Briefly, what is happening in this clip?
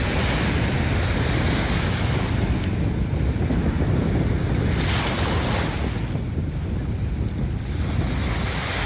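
Sea surf washing onto the beach.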